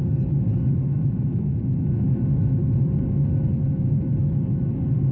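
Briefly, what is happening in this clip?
Steady cabin noise of a Boeing 737-800 climbing after takeoff, heard from a window seat over the wing.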